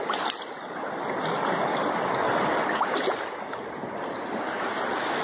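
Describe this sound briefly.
Small sea waves washing and lapping in the shallows.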